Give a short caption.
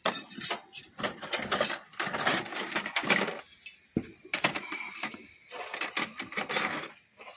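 Irregular metallic clinks and clatter of hand tools and brass valve parts being handled, as the valves are taken out of a pressure-washer plunger pump head.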